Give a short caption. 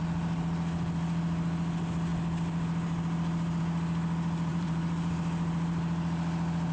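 Fire engine's engine running at a steady high speed to drive its water pump: a loud, unchanging low drone.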